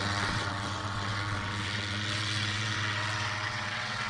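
Paramotor engine and propeller running at a steady, unchanging pitch.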